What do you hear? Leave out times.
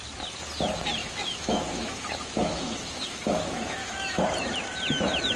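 Chickens on a farm: chicks peeping in short falling chirps.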